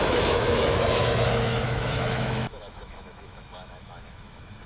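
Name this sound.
jet engine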